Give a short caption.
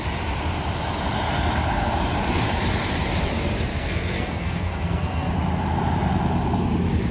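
Freight train's EMD SD40-2 diesel locomotives running with a steady low drone, mixed with road traffic passing close by, which swells a few times.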